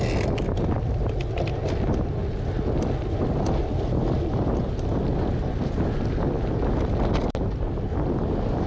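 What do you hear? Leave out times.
Wind buffeting an action camera's microphone while it moves, a steady low rumble.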